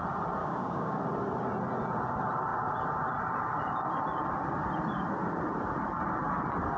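Steady outdoor background noise, even throughout, with a few faint high chirps around the middle.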